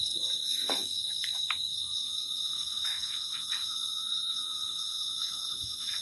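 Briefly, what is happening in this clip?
Crickets and other night insects trilling in a steady, high-pitched chorus, one of them pulsing rhythmically.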